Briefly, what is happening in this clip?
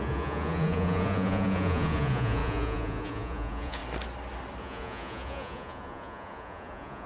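A motor vehicle drives past over a steady low traffic rumble.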